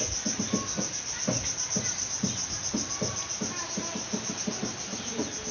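Insects trilling: a steady, high, fast-pulsing chirr, with soft irregular taps underneath.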